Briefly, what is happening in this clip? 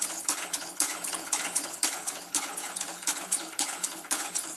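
Automatic packing-clip making machine running.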